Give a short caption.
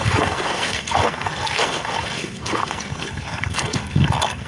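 Water sloshing and splashing as hands and arms work through water hyacinth in shallow, muddy river water, with the leaves and stems rustling and snapping in irregular bursts.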